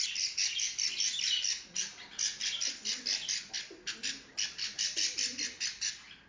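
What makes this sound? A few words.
budgerigar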